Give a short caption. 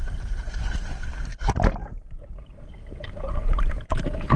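Muffled sound through a waterproof camera housing.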